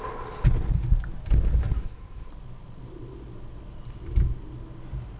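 A series of dull, low thuds and bumps at irregular intervals, the strongest about a second and one and a half seconds in and again near the end.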